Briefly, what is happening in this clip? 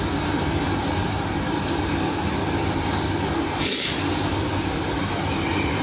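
Steady low mechanical hum in the background.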